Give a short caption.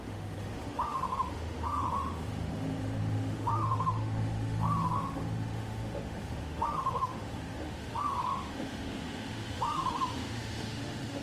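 Caged decoy zebra dove cooing.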